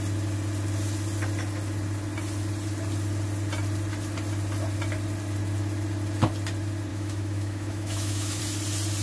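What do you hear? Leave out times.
Garlic, sliced chili and mala seeds sizzling in oil in a wok while a wooden spatula stirs and scrapes, with scattered sharp clicks of the spatula on the pan.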